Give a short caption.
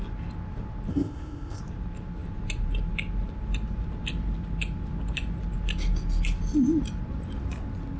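Close-miked biting and chewing of crispy battered fried food, with many irregular sharp crunches throughout. A faint steady tone runs underneath.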